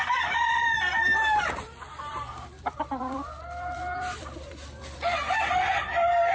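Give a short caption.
Gamefowl roosters crowing, four loud drawn-out crows spread through the stretch, with quieter clucking and calls from the flock between them.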